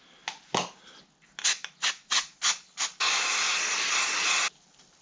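Aerosol can of stainless steel cleaner sprayed onto a microfibre cloth in one steady hiss of about a second and a half, cut off sharply. Before it comes a series of short clicks and knocks.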